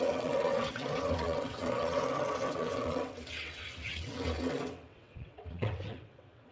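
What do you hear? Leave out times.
Tap water running steadily into a stainless steel kitchen sink.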